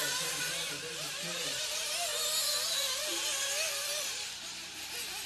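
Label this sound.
nitro engine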